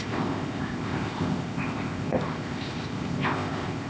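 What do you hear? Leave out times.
Knife slicing a banana on a plastic cutting board, with a sharp knock each time the blade meets the board.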